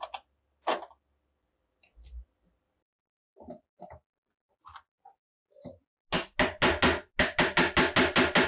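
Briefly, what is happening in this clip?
Small steel rifle parts being handled and fitted: scattered clicks and light taps.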